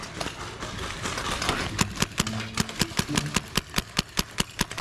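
Paintball markers firing in quick succession: from about two seconds in, sharp pops come about five a second.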